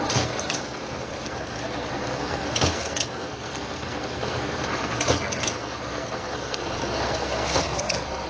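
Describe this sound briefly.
Iron wire straightening and cutting machine running.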